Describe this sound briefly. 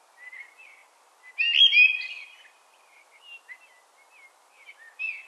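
Eurasian blackbird singing.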